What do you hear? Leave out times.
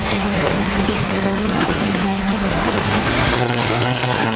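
DJI Phantom 2 quadcopter's motors and propellers humming steadily, heard up close from the camera slung beneath it, with wind noise on the microphone.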